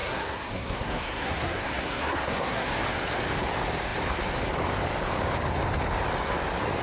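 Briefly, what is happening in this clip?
Ocean surf: small waves breaking and washing up a sandy beach in a steady, gently swelling rush, with wind buffeting the microphone.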